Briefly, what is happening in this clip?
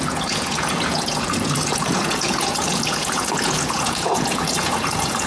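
Diesel fuel trickling faintly and steadily from the open sediment bowl housing of a John Deere 720's fuel system into a flexible funnel, as the tank is drained.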